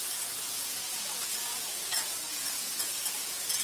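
Lobster and mushrooms sizzling on a flat steel griddle with a steady hiss, while a metal spatula scrapes and stirs. Several sharp clicks of the spatula striking the plate come in the second half, the loudest about two seconds in.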